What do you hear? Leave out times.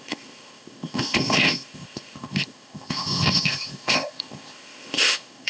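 Handling noise: scattered light clicks and taps, with two longer rustling scrapes.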